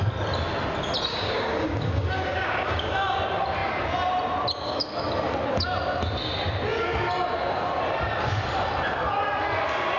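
Live gym sound of a basketball game: a crowd of voices talking and shouting throughout, with a basketball bouncing on the hardwood court.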